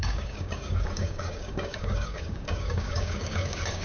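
Wire whisk stirring a piece of butter into a hot red wine reduction in a small stainless steel saucepan: a continuous quick scraping and swishing of metal wires against the pan, the butter being whisked in to finish the sauce.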